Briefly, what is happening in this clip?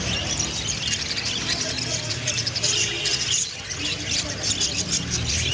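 A flock of budgerigars chattering and warbling all at once.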